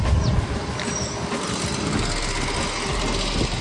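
Street traffic noise, with an uneven low rumble running under it.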